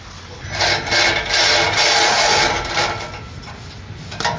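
Handheld power saw cutting into the steel exhaust pipe to remove a factory muffler. It runs in one burst from about a second in, loudest near the middle, then dies away.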